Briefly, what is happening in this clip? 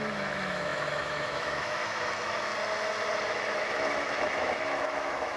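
Hand-held immersion blender running at the bottom of a tall plastic beaker, emulsifying egg yolks, mustard and sunflower oil into mayonnaise. It starts abruptly.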